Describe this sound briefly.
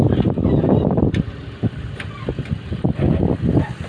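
Diesel tractor engine running steadily at a low pitch.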